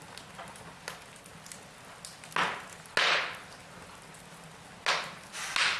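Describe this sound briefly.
Log fire in an open fireplace crackling: irregular sharp pops and snaps over a faint steady hiss.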